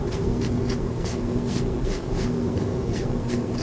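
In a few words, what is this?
cotton swab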